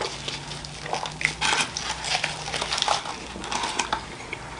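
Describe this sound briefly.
Aluminium foil crinkling and rustling irregularly in the hands around a foil-wrapped gyro as it is gripped and bitten into.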